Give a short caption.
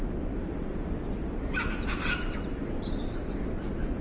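Wild birds calling.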